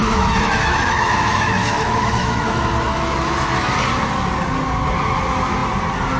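Several stunt cars drifting: tyres squealing in a continuous screech that wavers up and down in pitch, over the rumble of their engines.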